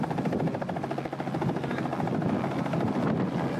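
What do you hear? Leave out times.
Robinson R44 helicopter lifting off and flying away, its rotor and piston engine running loud and steady.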